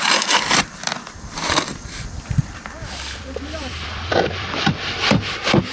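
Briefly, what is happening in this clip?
Shovel mixing wet cement mortar in a steel wheelbarrow. The blade scrapes and knocks against the tray at an irregular pace, with the wet mix slapping and grinding.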